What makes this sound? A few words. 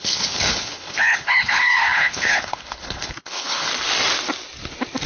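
rooster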